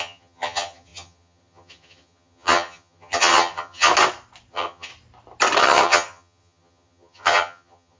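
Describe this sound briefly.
Light plastic clicks and knocks as the model boat's flapper mechanism is handled and adjusted.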